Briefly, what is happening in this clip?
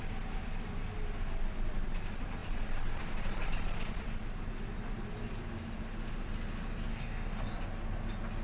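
Bus running steadily on the road, a constant low engine hum with road noise.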